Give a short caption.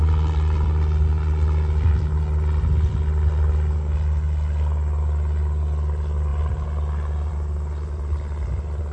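Cessna 152's four-cylinder piston engine and propeller climbing out after a touch-and-go.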